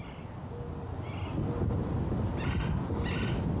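Birds calling: a low, soft hooting note repeated about four times, with several short higher calls between, over a steady low rumble.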